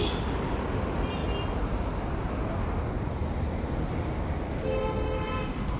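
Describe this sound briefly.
Street traffic: a steady rumble of passing vehicles.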